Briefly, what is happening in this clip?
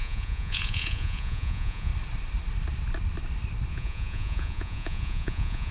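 Longboard rolling fast down asphalt: a steady rumble of urethane wheels on the road with heavy wind on the board-mounted camera's microphone.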